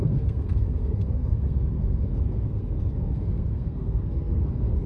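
Steady low tyre and road rumble inside a Tesla Model 3's cabin, cruising at highway speed.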